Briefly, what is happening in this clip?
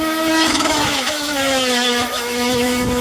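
Sport-prototype race car's engine climbing at speed, getting louder as it approaches.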